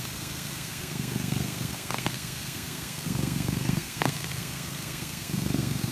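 Orange tabby kitten purring softly as it falls asleep. The purr swells and fades with each breath, about every two seconds.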